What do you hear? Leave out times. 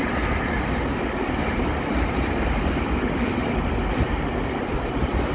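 A train running past on the rails, a steady, even noise of wheels and cars with no break.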